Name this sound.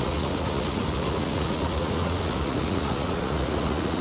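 stream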